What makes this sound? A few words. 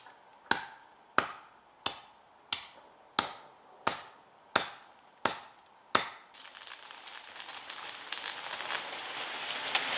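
knocking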